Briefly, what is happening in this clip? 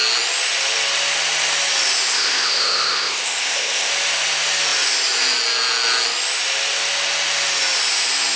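Electric angle grinder with its disc grinding the steel edge of a lawn mower blade, running continuously.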